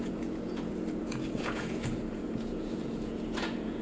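A few faint, scattered clicks and light taps of game cards and cardboard pieces being handled on a tabletop, over a steady low hum.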